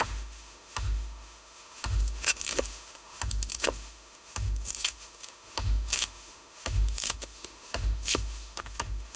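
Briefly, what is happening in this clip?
Hatchet chopping into a green branch braced on a log chopping block, a run of sharp, irregularly spaced strikes as bark and wood are cut away, over a low, regular thumping beat.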